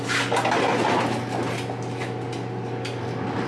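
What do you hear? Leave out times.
Loaded steel welding cart turned around by hand.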